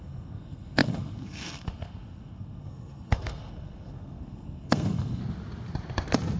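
Fireworks display: four loud bangs of shells bursting, about one to two seconds apart, each trailed by a short echo, over a low continuous rumble.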